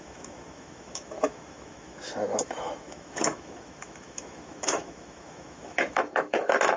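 Hands and a small metal tool working the wiring of an old radio chassis: scattered light clicks and rustles, then a quick run of about eight sharp clicks near the end, after which the sound drops out completely.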